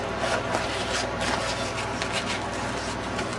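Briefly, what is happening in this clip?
Hands handling a 500-denier nylon pouch.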